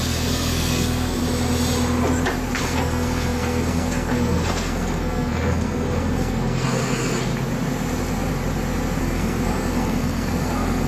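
JCB backhoe loader's diesel engine running steadily while the digging arm works, with a few knocks from the bucket and arm. The engine note dips briefly about halfway through.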